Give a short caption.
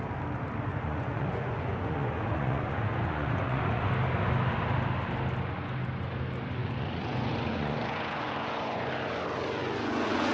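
North American B-25J Mitchell's twin Wright R-2600 radial engines at takeoff power as the bomber climbs out.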